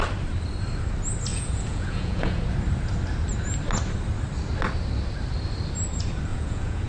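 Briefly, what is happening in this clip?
About a dozen sharp single knocks at uneven intervals over a steady low rumble, with small birds chirping faintly and high in the background.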